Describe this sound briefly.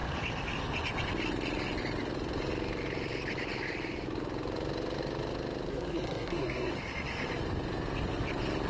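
Go-kart engine heard from on board, its pitch climbing along each straight and dropping away several times as the driver lifts off for the corners. Low rumble and wind run underneath.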